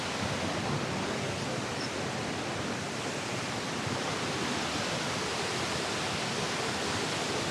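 Waterfall: the steady, unbroken rush of falling water.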